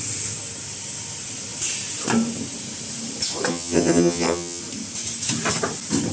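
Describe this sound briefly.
Semi-automatic kitchen towel roll packing machine running.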